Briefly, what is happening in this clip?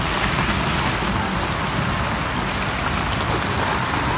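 Heavy rain falling and muddy floodwater rushing down a street: a steady, unbroken hiss.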